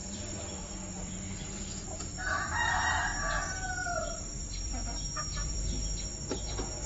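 A rooster crowing once, a call of about a second and a half that falls away at the end, a few seconds in. A few faint knocks of a machete blade on a wooden chopping stump come later.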